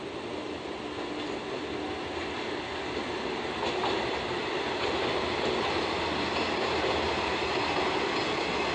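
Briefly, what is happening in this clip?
JR Freight EF510 electric locomotive running light at low speed through yard points, its wheels clicking over rail joints and crossings, growing steadily louder as it approaches and passes.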